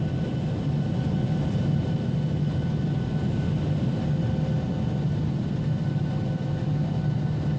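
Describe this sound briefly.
Steady, loud jet engine and airflow noise heard inside an airliner cabin as it climbs after takeoff, with a few faint steady whines above the low rumble.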